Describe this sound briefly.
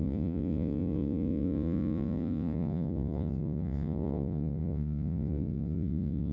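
Kawasaki KX250F's four-stroke single-cylinder engine under way, its pitch rising and falling again and again as it is revved up and backed off, over a steady low rumble.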